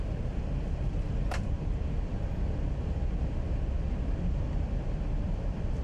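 Steady cabin noise in an Airbus A320 flight deck while taxiing: a low rumble with an even rush of air. One sharp click cuts through about a second in.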